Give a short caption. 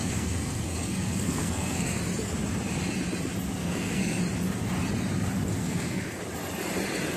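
Freight train of double-stack container cars and autorack cars rolling past close by: a steady, loud rumble and clatter of steel wheels on the rails.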